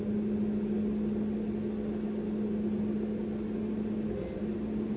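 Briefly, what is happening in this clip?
A machine running with a steady, pitched hum.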